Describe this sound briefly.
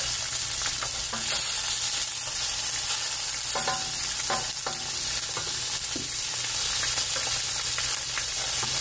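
Pork chops sizzling in oil in a frying pan, a steady hiss, with scattered clicks and scrapes of a knife and metal spatula against the pan as a chop is cut.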